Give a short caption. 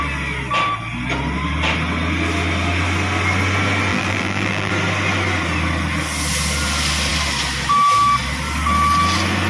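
Wheel loader's diesel engine running and revving as it works.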